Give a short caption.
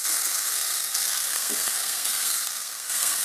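Cauliflower florets with onion and tomato frying in a kadai, a steady sizzle.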